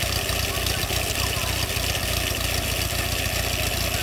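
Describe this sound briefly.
Portable fire-pump engine idling steadily.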